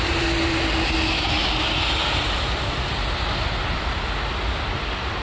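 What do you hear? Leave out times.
Steady low background rumble.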